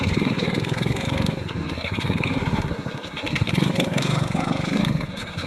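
Small motorbike engine running with a rapid, even firing beat, the revs rising and falling as it rides, easing off briefly twice.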